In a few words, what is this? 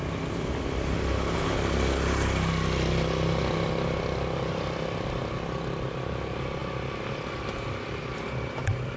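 traffic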